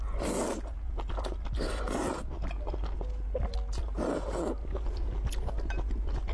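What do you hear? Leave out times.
Close-miked slurping and chewing of noodles in spicy soup: about eight short, loud slurps at irregular intervals, with quieter chewing between them.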